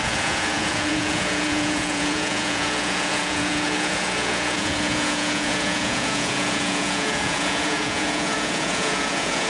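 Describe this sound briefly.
Engine of a mobile boat hoist (travel lift) running steadily with a humming whine as it lowers a yacht in its slings.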